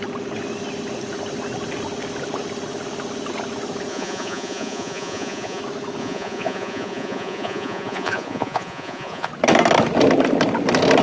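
A small motor humming steadily at one pitch over a faint wash of noise, stopping about eight and a half seconds in; about a second later come loud, irregular knocks and rustling.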